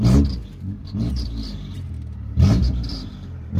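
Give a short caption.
Honda car engine blipped in a dozen or so short revs, one after another, through a damaged exhaust. A rattle sounds under the car.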